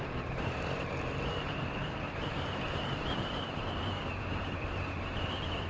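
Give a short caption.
Motorcycle engine running on the move, heard through wind rush on a helmet microphone.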